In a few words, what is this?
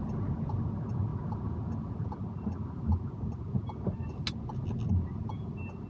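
car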